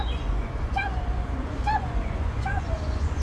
Prague, Czech Republic - children playground Na výtoni
Black bird, singing with my daughter and sound of street traffic
Prague-Prague, Czech Republic